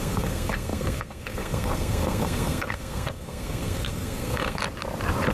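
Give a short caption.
Handling noise from a helmet camera as it is picked up and rubs against a firefighter's turnout coat.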